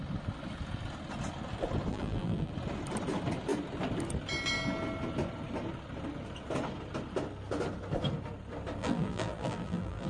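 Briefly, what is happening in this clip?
John Deere tractor's diesel engine running as it hauls a loaded trolley over a rough dirt track, with a clatter of rattles and knocks from the trolley and tyres.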